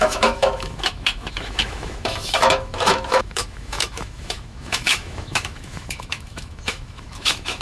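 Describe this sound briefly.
Stainless-steel panels, mesh walls and a perforated grate plate of a folding fire pit clanking and clinking as they are handled and fitted together: scattered sharp metal knocks with short ringing, in clusters.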